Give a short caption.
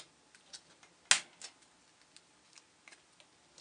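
Art knife scoring a thin plastic sheet along a ruler, heard as a few scrapes and clicks.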